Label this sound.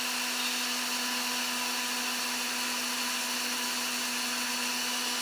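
rotary tool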